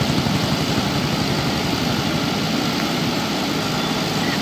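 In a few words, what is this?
backhoe loader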